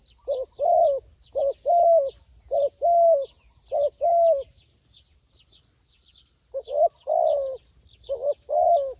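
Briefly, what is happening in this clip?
A dove cooing in runs of five or six low coos.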